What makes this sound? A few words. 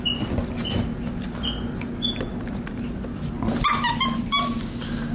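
capuchin monkey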